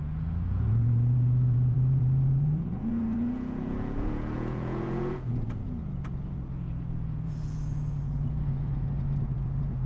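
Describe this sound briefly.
2006 GMC Sierra 1500's V8 exhaust through a Flowmaster Super 10 muffler, heard inside the cab as the truck accelerates hard.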